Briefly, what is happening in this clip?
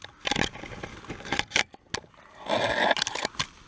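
Dry twigs and bramble stems snapping and scraping against clothing as a person forces through dense undergrowth: irregular sharp cracks with several longer rustling scrapes.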